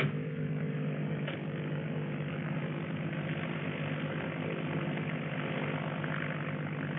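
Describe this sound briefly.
A steady engine drone holding one pitch throughout.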